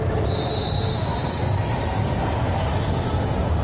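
Basketballs bouncing on a gym court over steady gym noise and voices, with a thin high tone about half a second in lasting just over a second.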